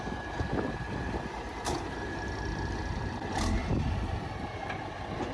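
Semi truck's diesel engine idling, with a louder surge about three and a half seconds in as it is put to work backing toward the trailer. A few short sharp clicks or knocks sound over the running engine.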